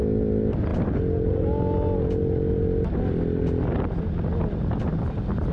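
Bajaj Pulsar NS200 single-cylinder engine running under way at steady revs, its note breaking off briefly about half a second in and again about three seconds in. In the second half the engine note fades into wind and road noise.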